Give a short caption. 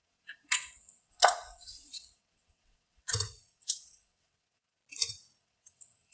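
About half a dozen faint, sharp plastic clicks and taps.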